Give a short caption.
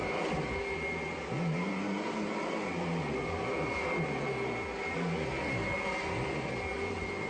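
Kirby Avalir upright vacuum running on carpet: a steady high whine over a lower motor note that wavers up and down. The wavering goes with a slipping power-nozzle belt.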